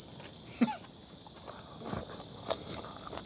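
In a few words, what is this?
insect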